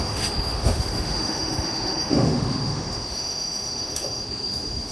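Insects chirring in a steady, high-pitched drone, with a few faint knocks and a brief low sound about two and a half seconds in.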